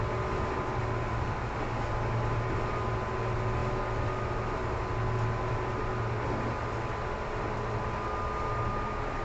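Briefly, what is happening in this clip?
Tobu 10000 series electric train running at speed, heard from inside the passenger car: a steady rumble of wheels and running gear with a low hum that pulses, and a faint higher tone that comes and goes.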